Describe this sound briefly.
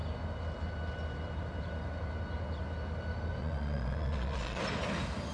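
Diesel freight locomotives approaching slowly, their engines rumbling with a steady whine.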